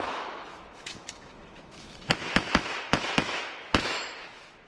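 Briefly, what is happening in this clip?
Rapid pistol gunfire during a USPSA stage run: sharp echoing shots, often in quick pairs.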